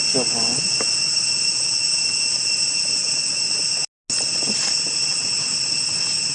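Steady insect chorus, a constant high-pitched drone in several bands, with a brief dropout about halfway through.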